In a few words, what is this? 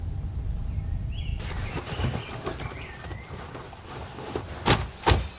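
cricket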